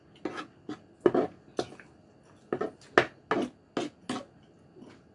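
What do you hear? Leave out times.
Close-miked eating sounds: irregular sharp clicks and wet smacks of chewing, mixed with a spoon knocking and scraping in a wooden bowl of pork and sauce.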